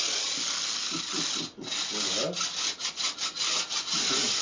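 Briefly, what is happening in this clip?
Electric drive motors and metal Meccano gear trains of a radio-controlled rock crawler running, a steady high whirr. It stops and restarts several times.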